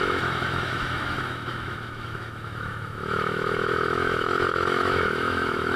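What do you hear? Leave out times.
Pit bike engine being ridden on a dirt track, the revs rising and falling with the throttle.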